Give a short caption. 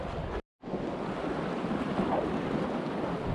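A small creek running high in rapids, its whitewater rushing steadily over rocks.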